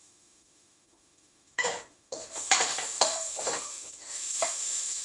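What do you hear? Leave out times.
Spatula scraping and scooping through a sizzling wok, in repeated strokes with short pauses.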